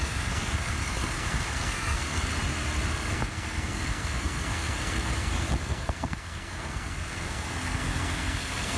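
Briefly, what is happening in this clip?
Motorcycle cruising at highway speed, around 90 km/h, its engine and road noise under a heavy, steady rumble of wind on the microphone.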